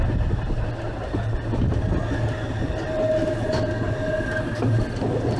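Train running on rails: a steady low rumble with a few sharp clicks and a faint high wheel squeal held for about a second and a half near the middle.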